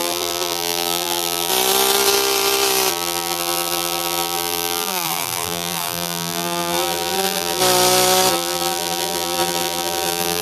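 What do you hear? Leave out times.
Small gas two-stroke chainsaw running at high revs, cutting into a wood log. The revs drop and climb back several times as the throttle eases and the bar bites again.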